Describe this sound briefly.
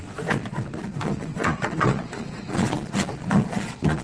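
Irregular clicks, knocks and rattles of parts being handled inside a stripped car door panel.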